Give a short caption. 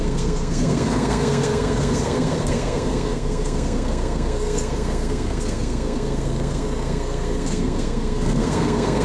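Mercedes-Benz Citaro G articulated city bus running, heard from on board.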